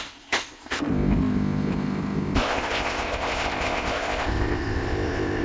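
A concrete mixer's engine running steadily while concrete is discharged down its chute, after a few short knocks at the start. The sound shifts about two seconds in, and a deeper hum comes in near the end.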